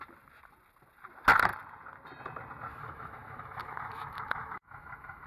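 Boat's outboard motor starting: one loud burst about a second in as it catches, then running steadily at idle.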